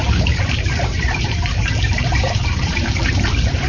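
Steady background hiss with a low rumble underneath, and faint eating sounds of a man chewing rice from a bowl with chopsticks; no distinct event stands out.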